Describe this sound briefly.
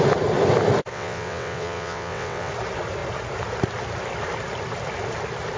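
Rushing floodwater: a swollen woodland stream running fast and spilling over a small ledge.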